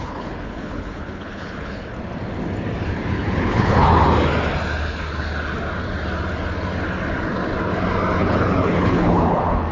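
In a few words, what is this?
wind noise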